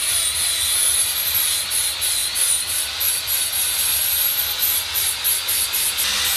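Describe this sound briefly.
Handheld angle grinder with an abrasive disc grinding a steel knife blank: a steady high whine that wavers up and down in pitch as the disc is pressed against the metal, over a harsh scraping hiss.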